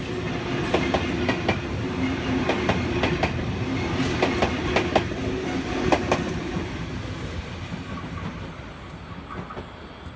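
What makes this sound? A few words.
electric train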